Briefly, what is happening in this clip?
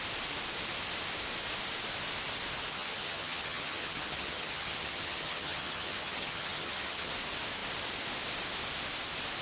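Loud, steady hiss of static, like white noise, strongest in the highest pitches and unchanging throughout, with no other sound: a dead audio signal on a recording whose picture is frozen.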